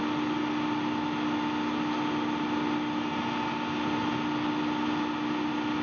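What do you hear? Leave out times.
CCC Pak-Mor rear-loader garbage truck's diesel engine running steadily with an even hum for a little over half the time.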